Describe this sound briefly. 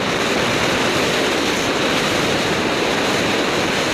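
Wind buffeting the camera's microphone on a road bike descending at speed.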